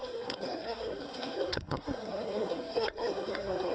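Sea water sloshing and splashing close by as people swim, with a few sudden sharper splashes.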